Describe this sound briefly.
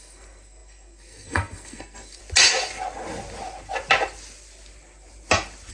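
Paring knife blade clicking and knocking against a metal baking tray while cutting a sponge cake in it.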